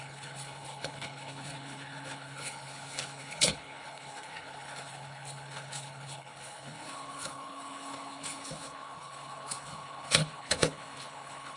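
Light clicks and knocks of a lens barrel's metal and plastic parts being handled during reassembly: one about three and a half seconds in and two close together near the end. Behind them runs a faint sustained low tone that changes pitch about six and a half seconds in.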